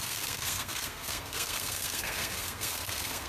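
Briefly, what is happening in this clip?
A metal ladle knocking and scraping in an iron wok as fried chicken momos are lifted out.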